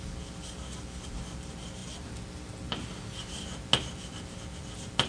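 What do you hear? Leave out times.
A few faint, sharp clicks and taps over a low steady room hum.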